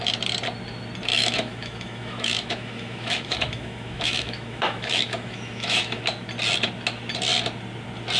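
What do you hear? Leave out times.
Socket ratchet clicking in short runs as it turns the forcing screw of a two-jaw puller drawing the crankshaft pulley off.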